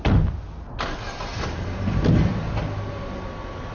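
Car doors slamming shut: two loud slams about two seconds apart, with a lighter knock about a second in.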